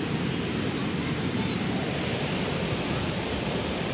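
Wind buffeting a phone's microphone: a steady, low rush of noise.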